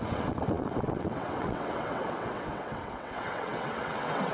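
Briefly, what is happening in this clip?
Small waves breaking and washing up a sand beach.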